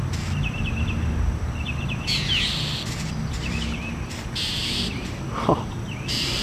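Northern mockingbirds giving short scattered chirping calls, a few sweeping down in pitch, as they mob a perched hawk: alarm calls from birds defending their nest. A brief sharp sound stands out about five and a half seconds in.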